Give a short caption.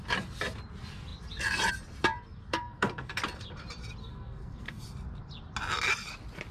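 A socket and long breaker bar being fitted onto and worked against a rear shock absorber's lower mounting bolt to tighten it: scattered metal clicks, clinks and scraping.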